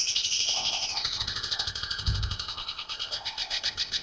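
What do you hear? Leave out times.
Looped birdsong training track for long-tailed shrikes, built from a Eurasian tree sparrow's long chattering ('gereja nyerecet panjang') and a 'kuntilanak' call.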